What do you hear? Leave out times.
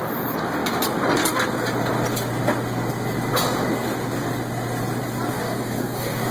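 Steady rushing background noise while walking in through a store's glass entrance doors, with a few faint clicks.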